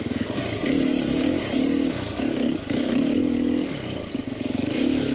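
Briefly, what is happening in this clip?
Engine of a 2021 Sherco 300 SEF, a single-cylinder four-stroke dirt bike, running under load on a rocky trail.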